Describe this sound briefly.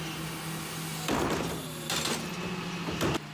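Rear-loader garbage truck running stationary with a steady low hum, while its rear cart tipper lifts and dumps wheeled carts into the hopper.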